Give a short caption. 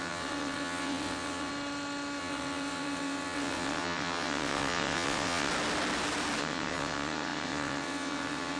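Electric motor and propeller of an AXN Floater Jet foam RC plane running at a steady high whine, heard from the onboard camera with loud wind rush on the microphone.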